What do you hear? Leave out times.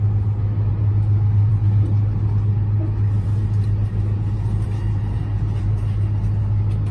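Cabin running noise of a Tohoku Shinkansen Tsubasa train: a steady low hum and rumble from the running gear, easing slightly as the train slows into the station.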